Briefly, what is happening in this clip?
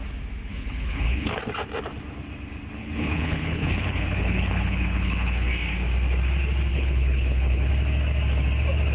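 Engine of a built Jeep rock crawler running under load as it crawls over boulders, revving up and down.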